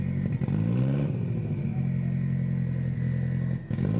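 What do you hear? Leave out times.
Ford Escort RS Cosworth's turbocharged four-cylinder engine idling.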